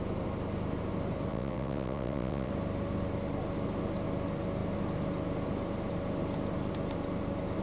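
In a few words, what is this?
engine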